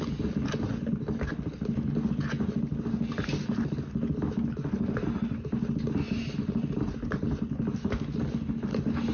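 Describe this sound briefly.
Small electric motor humming as it turns the drum of a handmade toy washing machine, with the small towel inside tumbling and flopping against the plastic drum in soft, irregular knocks.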